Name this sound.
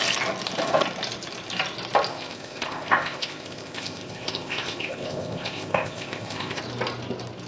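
deep frying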